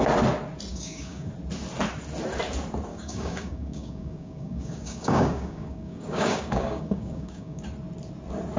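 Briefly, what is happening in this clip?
A flat cardboard box being handled and turned over.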